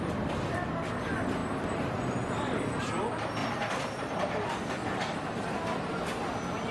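Steady roadway traffic noise from cars and buses at an airport curbside, with indistinct voices of people nearby mixed in.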